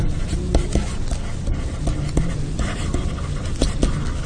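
Stylus writing on a tablet: soft scratching with scattered small tapping clicks as the pen strokes land, over a faint low hum.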